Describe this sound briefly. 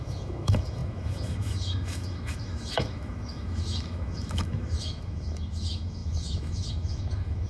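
Small birds chirping steadily.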